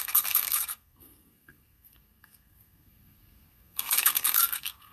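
Dice for an APBA baseball board game rattling and clattering: a fast run of sharp clicks for about the first second, a pause, then another burst of clicks and a single sharp click near the end as the roll lands.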